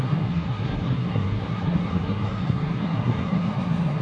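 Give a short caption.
Interior running noise of an E32000 electric commuter train car: a steady low rumble of the train in motion, with faint steady hums above it.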